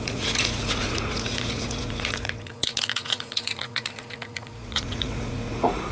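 Thin plastic kimchi tub crinkling in a gloved hand, then a quick run of sharp clicks about three seconds in as chopsticks scrape kimchi out of the tub onto a block of tofu.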